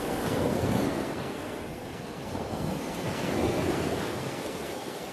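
Ocean waves surging, a rushing wash of surf that swells twice, about half a second in and again about three and a half seconds in.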